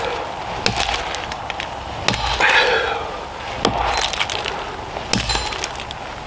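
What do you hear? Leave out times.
Rinaldi Calabria axe chopping into a small standing tree trunk.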